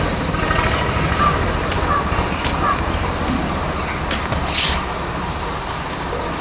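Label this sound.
vehicle horn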